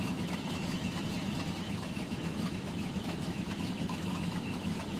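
Ford 360 cubic-inch FE V8 idling steadily, exhausting through long-tube headers and true dual exhaust with Cherry Bomb glasspack mufflers.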